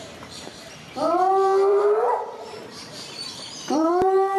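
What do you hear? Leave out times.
Hyena whooping.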